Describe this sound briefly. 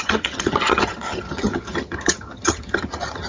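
Clear plastic doll packaging being handled, giving a string of irregular light clicks and crinkles.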